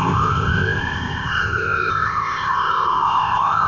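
Two police sirens wailing out of step with each other, their pitches sweeping up and down.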